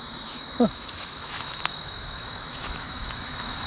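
Insects droning steadily at one high pitch, typical of crickets, over faint outdoor background noise. A brief falling voice-like sound about a second in, and a few faint ticks.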